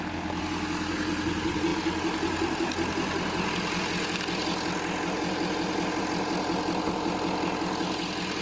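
A 2012 GMC Sierra 3500HD's 6.6-litre Duramax turbodiesel V8 idling steadily with an even, regular pulse. It is running smoothly.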